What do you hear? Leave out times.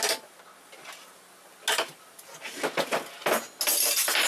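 Metal drywall hand tools clinking and knocking against each other and against a plywood toolbox and workbench as they are picked up and set down.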